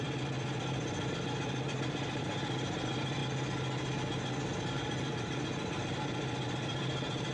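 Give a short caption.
Construction-site machinery running steadily: a constant engine drone under a fast, continuous mechanical rattle.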